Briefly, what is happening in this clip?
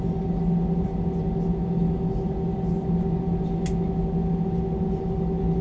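Steady cabin drone of an Airbus A320-214 taxiing with its CFM56-5B engines at idle: a low hum with a few held tones that does not change.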